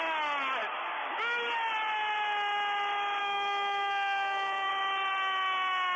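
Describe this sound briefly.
Radio football commentator's long drawn-out goal cry.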